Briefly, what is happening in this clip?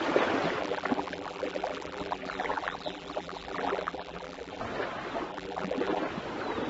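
Hands squelching and squeezing wet flour-and-water dough while mixing it in a pot: an irregular run of soft, wet squishes.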